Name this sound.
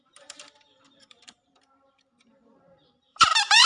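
junglefowl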